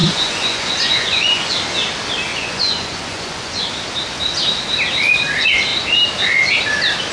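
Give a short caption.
Morning birdsong: many short, high chirps repeating and overlapping all through, over a faint steady background hiss.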